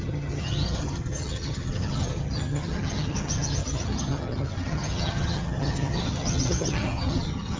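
Small birds chirping and twittering, with short high calls, rising and falling glides and a quick run of repeated notes about two and a half seconds in, over a low steady rumble.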